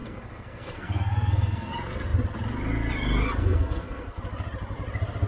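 Motorcycle engine running on a trail, swelling and dropping in loudness, loudest about half a second in and again near the end.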